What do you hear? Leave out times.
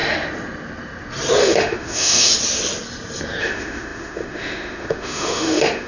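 A scoring stylus drawn along the groove of a paper-scoring board, creasing black cardstock.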